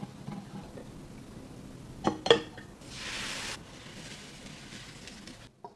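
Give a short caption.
Metal ladle clinking a few times against a glass jar as it scoops thin batter.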